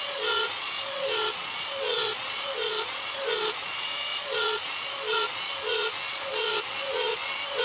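Electric rotary tool with a concave eye cutter whining at high speed as it is plunged repeatedly into wood. The motor pitch dips briefly each time the cutter bites, about every half second, as it cuts one eye-shaped dimple after another.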